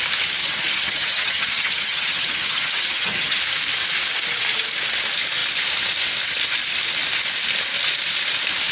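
Steady rain falling on a wet street and its puddles, an even hiss.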